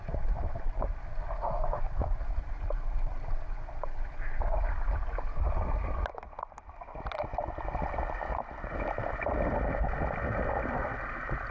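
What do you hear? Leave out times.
Pond water sloshing and splashing against a GoPro held at the surface of a koi pond.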